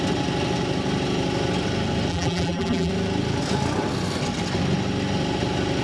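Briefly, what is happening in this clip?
HKS 700T turbocharged, fuel-injected two-cylinder aircraft engine being started.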